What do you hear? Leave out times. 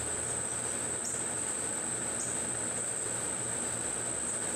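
Steady high-pitched insect chorus, typical of crickets, holding one pitch without a break.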